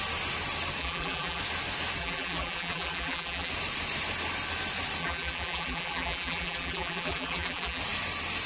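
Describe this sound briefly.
Band sawmill running steadily, its blade ripping lengthwise through a stack of teak boards, with a steady hum from the machine's drive.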